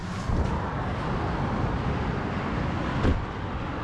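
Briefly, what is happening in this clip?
Road and wind noise from a Mercedes-Benz EQS 580 electric car on the move.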